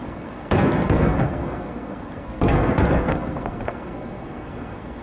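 Aerial fireworks shells bursting: two loud bangs, about a second in and near the middle, each followed by a few smaller cracks and a long rolling rumble that fades away.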